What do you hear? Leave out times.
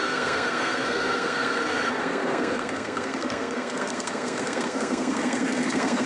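1:32-scale (Gauge 1) model trains running along the layout's track: a steady rolling, running noise of the wheels on the rails and the trains' drive.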